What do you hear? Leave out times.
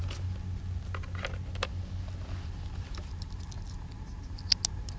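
Light clicks and rustles of a bike helmet being put on and adjusted.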